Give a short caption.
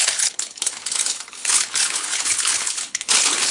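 Knife sawing through the crisp baked crust of a banana pie, with the parchment paper around it crinkling as it is handled: an irregular run of crunches, crackles and scrapes, louder in a few stretches.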